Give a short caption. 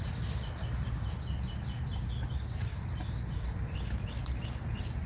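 White Leghorn hens drinking from a water tub: scattered light taps and small splashes as their beaks dip into the water.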